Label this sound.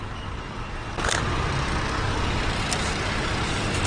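traffic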